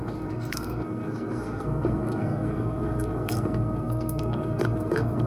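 A person chewing food, with a few scattered soft clicks and crackles, over a faint steady hum.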